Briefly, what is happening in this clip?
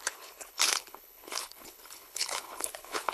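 A person chewing a crunchy taco: a steady crackling crunch.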